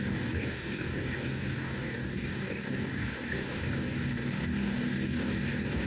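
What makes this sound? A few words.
engine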